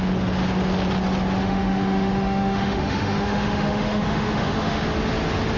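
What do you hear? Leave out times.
Onboard sound of a 750 Formula open-cockpit racing car at speed, with heavy rushing noise.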